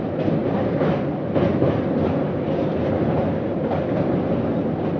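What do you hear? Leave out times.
Express passenger train running over a steel truss bridge, heard from aboard a coach: a steady loud rumble of wheels on rails with frequent clicks and clacks as the wheels cross rail joints.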